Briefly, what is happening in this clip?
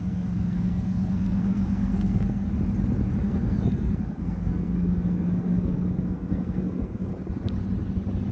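Truck driving along a dirt trail.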